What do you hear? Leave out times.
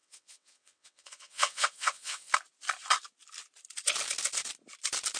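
Loose gravel stones rattling and crunching, handled and shifted around a plastic bucket.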